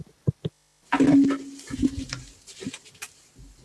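Handling noise from a headset microphone being swapped: scattered clicks, rustles and small knocks, with a louder rustle about a second in. A short laugh comes at the very start.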